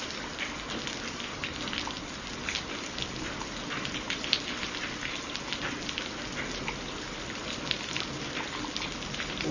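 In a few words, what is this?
thunderstorm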